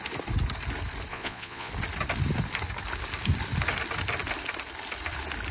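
Bag-A-Nut rolling nut harvester pushed over grass, its flexible finger cage picking up pecans and dry leaves: a dense run of clicking, rattling and crunching as the nuts are lifted into the wire basket.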